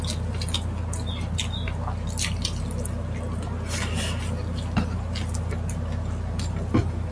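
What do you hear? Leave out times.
Close-miked wet mukbang eating sounds as spicy chicken feet and mushrooms are eaten by hand: scattered sticky smacks, squelches and lip clicks, a few of them sharper, over a steady low hum.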